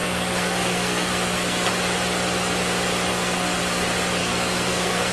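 A steady mechanical hum at one constant low pitch, with a light hiss over it.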